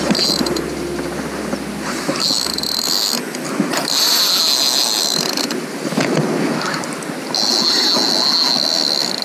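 Penn Spinfisher spinning reel's drag buzzing in three runs, a short one, a longer one of about two seconds and another near the end, as a hooked redfish pulls line off against it.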